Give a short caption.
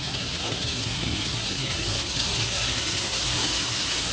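Rain falling on a moving car's windshield and body, with the hiss of tyres on the wet road over a steady low engine and road rumble.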